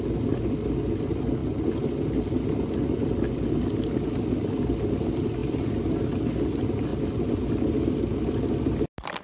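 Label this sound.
electric kettle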